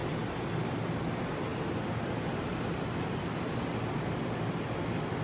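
JNR 185 series electric train moving slowly along a station platform, a steady loud running rumble from its motors and undercarriage.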